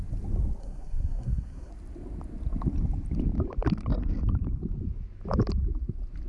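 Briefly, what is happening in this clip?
Muffled underwater sound of water moving around a camera held below the surface: a steady low rumble.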